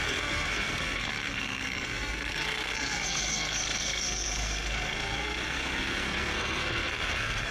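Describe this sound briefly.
Go-kart engine revving up and down repeatedly as the kart accelerates out of corners and lifts off into them, with several brief high hissing bursts over it.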